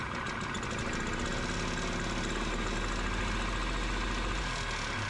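The early-1980s Par Car golf cart's two-stroke Harley-Davidson engine running under throttle, driving the CVT belt clutch so it engages and spins with the rear wheels off the ground. The engine runs poorly, which the mechanic puts down to a carburetor that needs cleaning.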